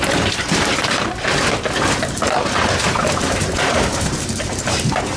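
Dry dog kibble rattling and clattering in a plastic storage bin, with dogs snuffling and crunching at it as it is filled; irregular sharp clicks and crackles throughout.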